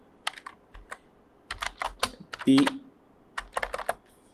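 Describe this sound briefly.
Typing on a computer keyboard: quick runs of key clicks in several bursts, separated by short pauses.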